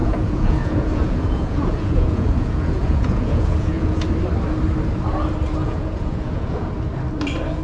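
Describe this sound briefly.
A moving escalator's steady low rumble and hum, with the murmur of shoppers' voices over it.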